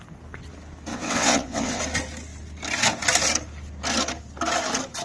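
Steel trowel scraping and smoothing wet concrete against a steel edge form, in about five rasping strokes roughly a second apart, starting about a second in.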